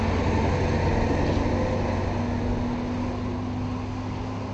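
Steady engine drone of a truck tractor unit pulling a long articulated passenger trailer as it drives past, the sound easing slightly toward the end.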